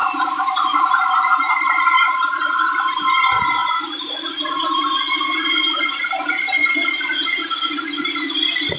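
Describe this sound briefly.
Sawmill band saw cutting through a large log: a loud, steady whine whose pitch shifts now and then as the blade works through the wood.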